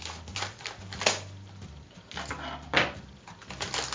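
Scissors snipping through the top of a plastic packet of seeds, with two sharp snips about a second in and near three seconds in, and the plastic crinkling as the packet is pulled open.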